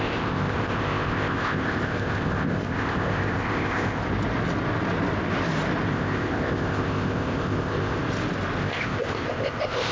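Steady road and engine rumble of a moving car, heard from inside the cabin with the driver's window down. A brief voice is heard about nine seconds in.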